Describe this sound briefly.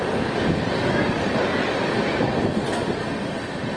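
Express passenger train pulling out of a station, its coach wheels rumbling and clattering on the rails, heard from the open coach doorway.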